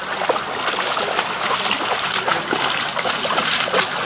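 A Great Dane wading through shallow water, its legs splashing irregularly with each step.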